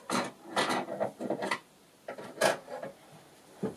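Hands rummaging through craft supplies for a scrap of lace, heard as a run of irregular rustling and scraping rubs. A short low knock comes near the end.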